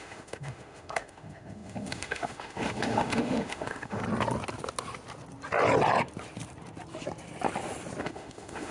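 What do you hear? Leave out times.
Dogs scuffling together.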